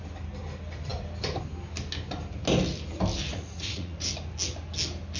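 Socket wrench working a nut on the bearing housing of an old piston water pump: a sharp metal knock about two seconds in, then a run of about five light clicks, two or three a second, near the end.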